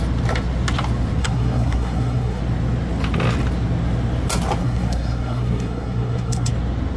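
Scattered small clicks and taps of metal lock hardware being handled and fitted against a camper door, with one sharper click about four seconds in, over a steady low hum.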